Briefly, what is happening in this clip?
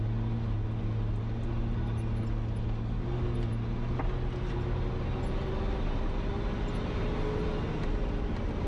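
Nissan Patrol Y60's engine running at low, nearly steady revs as the 4x4 drives along an off-road track.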